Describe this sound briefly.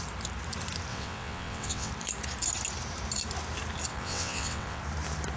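Footsteps and bodies brushing through woodland undergrowth: scattered crackles of twigs and dry leaves over a low, steady rumble.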